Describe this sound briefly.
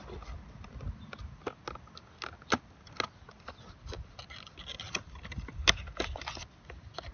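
Cardboard phone-case box being opened and its clear plastic tray handled: scattered clicks, scrapes and crinkles.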